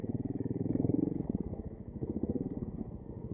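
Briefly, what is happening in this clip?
Enduro dirt bike engines running and revving, with rising and falling engine pitch.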